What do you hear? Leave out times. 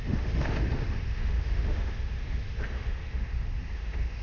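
Bicycle rolling along a dirt forest trail: a steady low rumble of tyres over packed dirt and leaf litter and wind on the microphone, with scattered light clicks and rattles from the bike over bumps.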